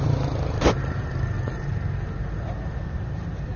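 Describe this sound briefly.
Steady low rumble of roadside traffic.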